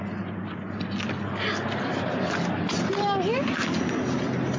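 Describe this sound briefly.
Scattered faint children's calls and shouts with rubbing and knocking from a handheld camera being moved around.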